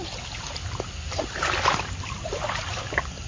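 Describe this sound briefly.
Light splashes and trickling in shallow floodwater.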